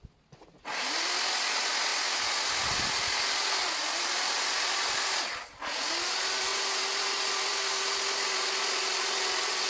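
Chainsaw running at high speed while carving a wooden sculpture. It cuts out right at the start and restarts about half a second in, sags in pitch briefly around three and a half seconds in, cuts out and restarts again about five and a half seconds in, and stops near the end.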